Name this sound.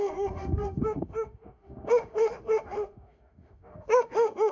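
dog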